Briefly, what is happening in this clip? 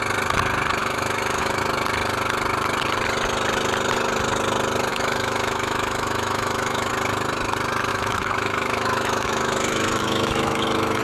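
Engine of a motorized outrigger boat (bangka) running steadily under way, with wind and water rushing past the hull.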